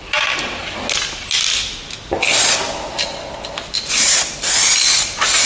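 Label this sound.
spray can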